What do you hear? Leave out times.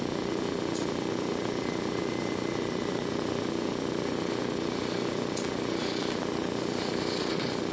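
A faint, steady low hum with no rise or fall, and a few faint ticks.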